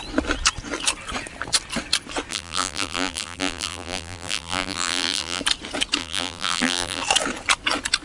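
Close-miked chewing and crunching of pickled fruit: a quick, irregular run of sharp crisp clicks, with louder wet mouth noises about four and a half and six and a half seconds in.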